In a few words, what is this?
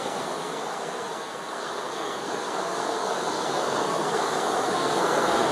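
ocean waves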